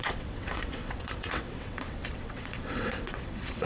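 Soft plastic penny sleeve crinkling faintly as a baseball card is pushed into it, with a few scattered light clicks and rustles.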